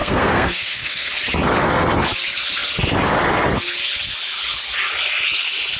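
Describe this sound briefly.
Angle grinder with a cut-off disc cutting the stainless-steel washing machine drum.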